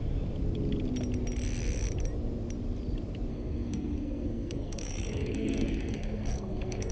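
Spinning reel working against a hooked bass: the drag clicks in two rapid bursts as the fish pulls line out, between stretches of the reel being cranked. Wind rumbles low on the microphone underneath.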